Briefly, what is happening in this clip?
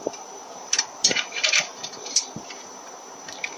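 Small steel parts clicking and tapping together as a washer and a retaining pin are fitted onto the band adjuster of a cast iron Powerglide transmission.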